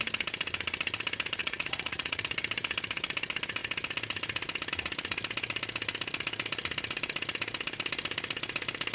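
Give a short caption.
Small homemade two-cylinder thermal-lag Stirling engine with syringe cylinders running steadily, its pistons, flywheel and belt-driven generator making a fast, even mechanical clatter.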